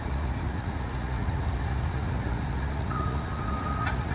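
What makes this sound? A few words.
bulldozer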